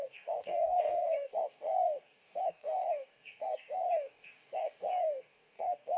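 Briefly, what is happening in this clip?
Spotted doves cooing.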